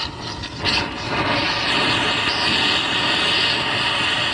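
Oxy-acetylene torch flame hissing steadily as it heats a lug nut stud to cut it out. The hiss grows louder and sharper about one and a half seconds in as the flame bears on the metal.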